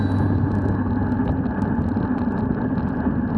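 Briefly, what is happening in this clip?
Steady rush of wind and road noise from riding a bicycle at speed.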